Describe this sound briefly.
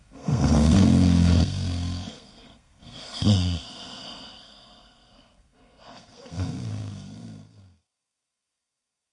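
A person snoring.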